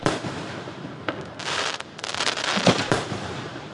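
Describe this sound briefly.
Aerial firework shells bursting in a display.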